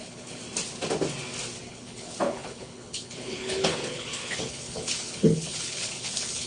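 Kitchen clatter: scattered clinks and knocks of dishes and utensils being handled, about one a second, with the loudest knock about five and a half seconds in.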